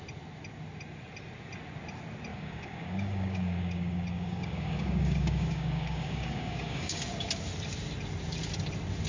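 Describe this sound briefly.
Car engine and road rumble heard from inside the cabin as the car creeps forward.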